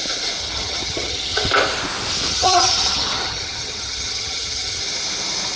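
Steady low hiss of background room noise picked up by a phone microphone, with one sharp knock about one and a half seconds in and a brief vocal sound about a second later.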